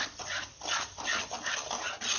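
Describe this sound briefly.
A wooden spatula stirring and scraping ground moong dal as it roasts in ghee in a nonstick kadhai.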